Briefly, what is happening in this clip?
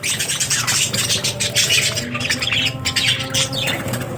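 A flock of budgerigars chattering and chirping continuously, many birds calling at once, with a few sharper, louder calls standing out.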